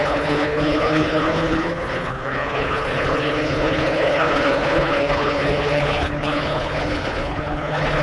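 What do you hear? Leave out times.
Yamaha RX-King's two-stroke single-cylinder engine pulling hard on the move.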